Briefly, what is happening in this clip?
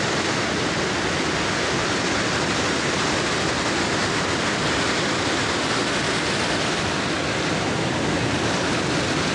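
Large ocean waves crashing against the shore.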